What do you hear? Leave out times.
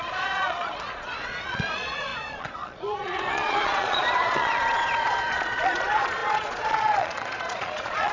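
Players shouting on the field.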